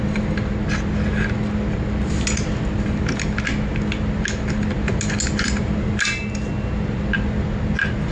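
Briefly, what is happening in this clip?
Scattered metal clicks and taps as a homemade clutch holding tool, locking C-clamp pliers with welded steel C-channel jaws, is fitted against a dirt bike's clutch basket and hub, over a steady low hum.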